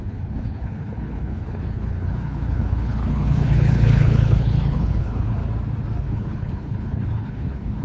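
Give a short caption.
Road traffic on a village street.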